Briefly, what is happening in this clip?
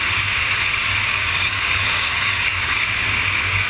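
Steady wind rush on the microphone over a sport motorcycle's engine, running evenly at freeway cruising speed with no shifts or revving.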